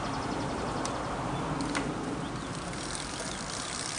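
Artificial high-pitched chirping from a wired birdhouse sound installation, a rapid, evenly spaced twitter that stops just after the start and comes back fainter later, over a steady low outdoor rumble. Two short, sharp clicks in the middle.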